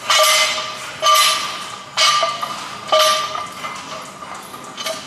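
Barbell loaded with York 45 plates clinking during bench-press reps: a sharp metallic clink about once a second, each one ringing out at the same pitch and fading.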